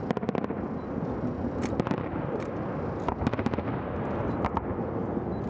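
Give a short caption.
Aerial fireworks bursting overhead: a continuous rumble of booms with sharp cracks scattered through it, several of them standing out.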